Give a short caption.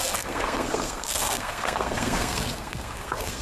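River water lapping and sloshing close to the microphone around a wading angler.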